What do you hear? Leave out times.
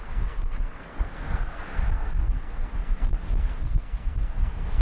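Wind buffeting the camera's microphone: a loud, gusty low rumble.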